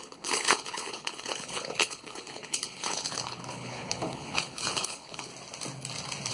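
Foil wrapper of a Pokémon booster pack crinkling and trading cards being handled, a run of irregular light rustles and clicks.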